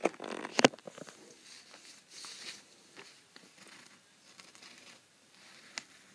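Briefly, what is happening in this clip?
Sheets of paper handled and rustled on a tabletop.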